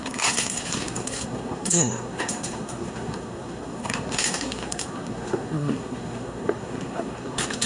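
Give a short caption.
Crispy breaded fried chicken being bitten and chewed close to the microphone: a series of short crunches.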